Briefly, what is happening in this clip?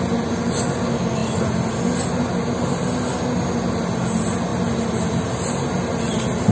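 CAT 6030 hydraulic mining shovel running under load: a steady diesel-and-hydraulic drone with several held tones.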